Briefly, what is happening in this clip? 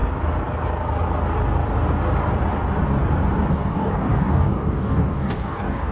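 A boat's engine running steadily under wind and water noise, its level and tone shifting abruptly several times.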